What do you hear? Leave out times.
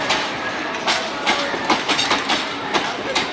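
MEMU electric commuter train running past close by.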